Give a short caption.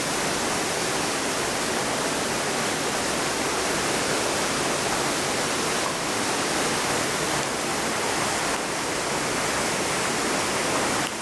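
A shallow mountain river rushing over rocks and small cascades in a rock gorge, a steady loud rush of water.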